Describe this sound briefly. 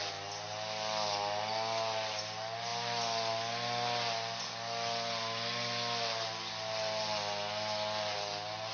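Petrol string trimmer running continuously as it cuts grass.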